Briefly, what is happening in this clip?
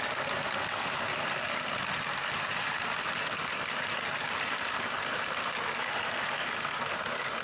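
N-gauge model trains running.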